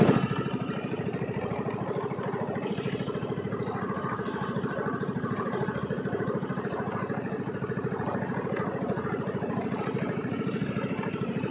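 Small 15-horsepower gasoline engine of an outrigger fishing boat running steadily, its rapid, even firing pulses going on without a break.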